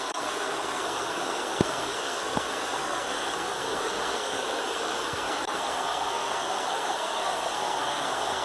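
A steady, even hiss or rush without any tone, with a few faint clicks about one and a half and two and a half seconds in. It cuts off abruptly just after the end.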